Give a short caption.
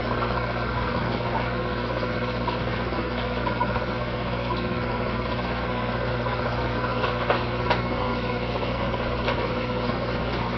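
Steady machine hum with several fixed tones, with scattered faint ticks.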